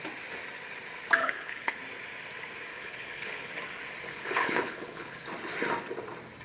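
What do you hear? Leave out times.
Mashed turnips and meat frying in oil and spices in a metal pot, sizzling steadily while a ladle stirs.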